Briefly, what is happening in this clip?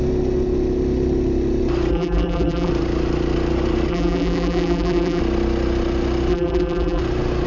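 Motorcycle engine running steadily at a constant cruising note, heard from the bike itself.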